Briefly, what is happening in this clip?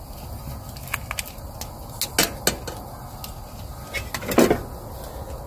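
Clicks and knocks of a gas cartridge being handled and fitted to a hose-fed camp-stove burner.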